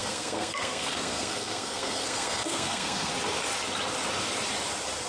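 Hot oil sizzling faintly in a small steel kadhai where koftas have just finished deep-frying, with a few light taps of the slotted spoon against the pan as the koftas are lifted out; the first tap, about half a second in, rings briefly.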